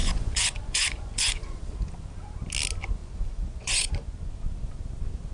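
Socket ratchet wrench clicking in short bursts, four in quick succession and then two more spaced out, as the oil strainer cap with its new O-ring is snugged back into the crankcase of a Honda NX 150 engine.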